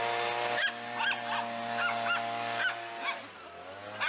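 Miniature schnauzers yipping and barking in play, about eight short sharp barks, over the steady drone of a leaf blower that winds down and stops about three seconds in.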